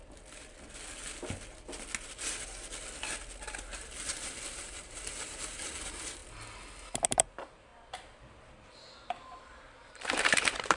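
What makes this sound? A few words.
drink cup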